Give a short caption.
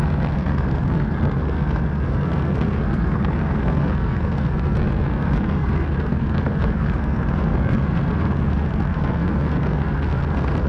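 Light aircraft's piston engine droning steadily in cruise, heavily mixed with wind rushing over the microphone of a camera mounted under the wing.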